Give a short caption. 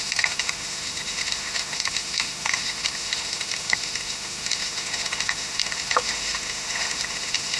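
Underwater crackle of snapping shrimp on a shallow reef: a dense scatter of sharp clicks and snaps over a soft hiss, with a faint steady low hum underneath.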